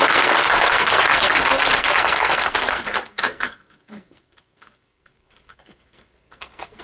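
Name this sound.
applause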